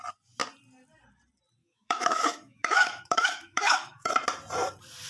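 A steel spoon scraping and mixing sesame seeds into thick, set jaggery syrup in a steel pan. It begins with a couple of clicks; from about two seconds in come about six strong scraping strokes, roughly two a second.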